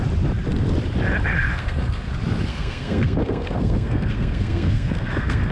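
Wind buffeting a helmet-camera microphone over the rumble of mountain bike tyres on a wet dirt trail at speed, with the bike knocking and rattling over roots and rocks. A brief high squeal about one and a half seconds in.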